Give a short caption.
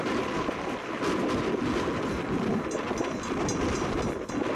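Norfolk & Western 4-8-0 steam locomotive No. 475 running by with its passenger coaches: a steady, loud mix of exhaust and running-gear noise, with wind buffeting the microphone.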